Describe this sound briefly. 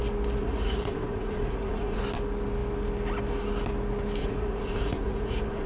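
A Magic.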